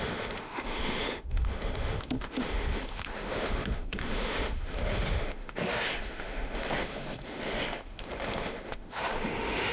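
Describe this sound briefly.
A climber breathing hard while scrambling up rock, with hands and shoes scraping and knocking on the rock in a run of sharp clicks.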